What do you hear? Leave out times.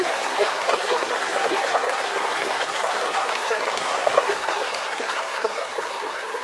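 Water running and splashing as it spills through the stone pools of a fish ladder.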